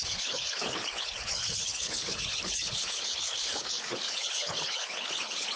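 Dense, continuous high-pitched chatter of a large mass of European goldfinches twittering together.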